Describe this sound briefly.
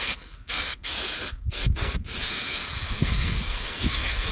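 Aerosol can of spray adhesive hissing.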